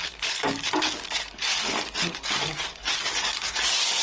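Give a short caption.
Aluminium foil crinkling and crackling as hands fold and press it around a baked fish pasty on a baking tray, with many sharp clicks.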